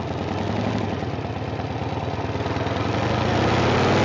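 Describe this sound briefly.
A vehicle engine running loudly, its pitch climbing and dropping several times as it speeds up and eases off.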